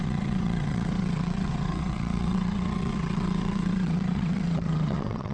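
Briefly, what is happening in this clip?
Sailboat's engine running steadily at an even pitch.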